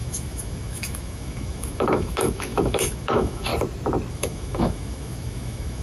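A quick run of small clicks and knocks, densest between about two and three seconds in. They come from a plastic syringe being handled in a plastic bowl of saline while it is refilled to flush a cat's kidney catheter.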